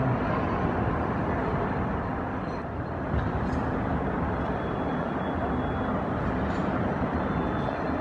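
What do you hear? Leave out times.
Steady background din of a busy airport terminal hall, with indistinct voices in the distance.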